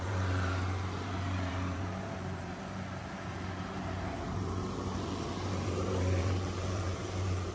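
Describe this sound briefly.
Rice combine harvester running steadily close by: a deep, even diesel engine drone under a wide rushing noise from the machine.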